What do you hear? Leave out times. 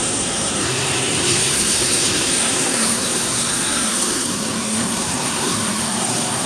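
Turbocharged Super Stock pulling tractor engine running flat out during a pull, with a high turbocharger whistle held steady above the engine note.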